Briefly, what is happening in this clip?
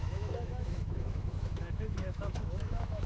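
Yamaha Ténéré 700's parallel-twin engine running as the bike rolls slowly.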